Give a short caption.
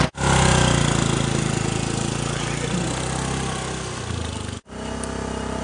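Small motor scooter engine running as the scooter pulls away.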